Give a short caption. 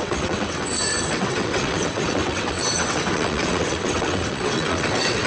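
Ann Arbor Railroad freight train passing close by.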